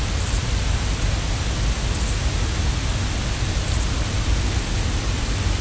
Soundscapes > Nature
20250906 00h00 Gergueil Garden ambience DJI single
Subject : Ambience recording from a garden in Gergueil. Recorded from under a wheel barrow. Date YMD : 2025 September 06 at 00h00 Location : Gergueil 21410 Bourgogne-Franche-Comte Côte-d'Or France Hardware : Dji Mic 3 internal recording. Weather : Processing : Trimmed and normalised in Audacity.